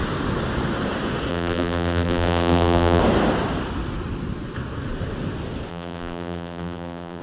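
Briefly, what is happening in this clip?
Surf breaking and washing on a sandy beach, a dense hiss reaching from deep rumble to high fizz.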